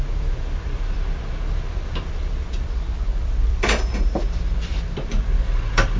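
Bent steel rods clinking together with a brief metallic ring as a freshly bent rod is laid onto a pile of others on a steel workbench, about three and a half seconds in; a second sharp metal click follows about two seconds later. A steady low hum runs underneath.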